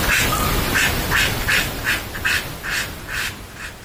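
Felt-tip marker colouring on paper: faint, quick scratchy strokes, about four or five a second, growing fainter toward near silence.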